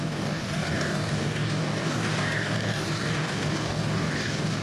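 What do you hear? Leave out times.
Pakistan Railways GEU40 diesel-electric locomotive 9026 running as it slowly approaches and passes, hauling a container freight train.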